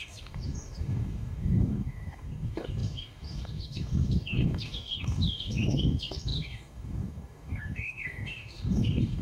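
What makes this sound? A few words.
footsteps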